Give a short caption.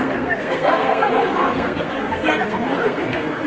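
Many people talking at once: a steady hubbub of overlapping conversation from a seated crowd, with no single voice standing out.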